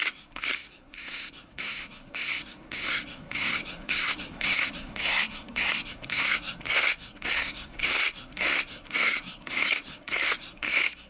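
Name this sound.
dog panting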